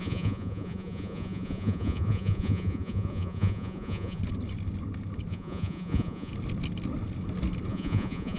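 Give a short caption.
Snowmobile engine running steadily at cruising speed, heard from the cargo sled it is towing, with the sled's wooden box rattling and knocking now and then as it bumps over the snow.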